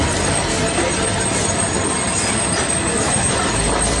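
MIC-ZF20 linear engine-oil filling machine running with a steady mechanical hiss and a few faint clicks while its nozzles fill a row of cans.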